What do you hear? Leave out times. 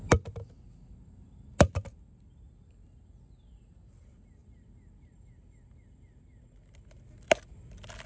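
A knife chopping into and prying open a green coconut: several sharp, spaced-out cracks, and later a few longer stretches of crunching and tearing as the husk and shell split.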